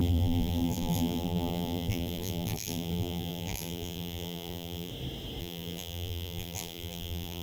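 Handling noise of small smartphone parts: a low rustle of hands moving the screen and frame that fades out, and a few sharp small clicks of plastic and metal parts and tweezers, the loudest about two and a half seconds in.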